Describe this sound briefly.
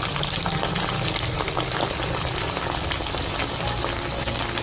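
Hot oil sizzling and crackling steadily around pieces of rice-and-milk dough deep-frying in a kadai.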